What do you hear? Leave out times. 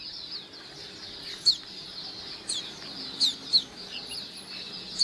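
A flock of white-eyes (pleci) twittering in a dense, continuous high chorus, with frequent sharp chirps that slide downward and stand out loudly above the rest. This is the busy flock call ('ombyokan gacor') of caged white-eyes.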